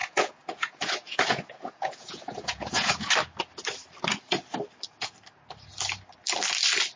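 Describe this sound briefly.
Hands opening a sealed trading-card box and its foil card packs: a run of sharp clicks and crinkling rustles of cardboard and wrappers.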